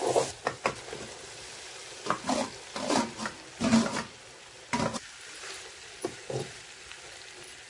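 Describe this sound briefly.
Chopped onions dropped into hot oil in a metal kadhai, sizzling at once, with a metal ladle scraping and clicking against the pan as they are stirred.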